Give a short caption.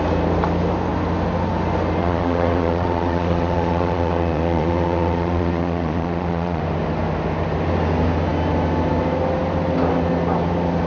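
Hitachi 350 excavator's diesel engine running with a steady low drone.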